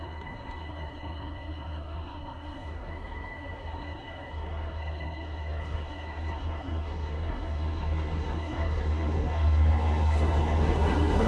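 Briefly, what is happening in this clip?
Level-crossing bell ringing steadily while a freight train headed by class 6400 diesel-electric locomotives approaches.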